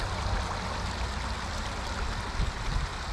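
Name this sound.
creek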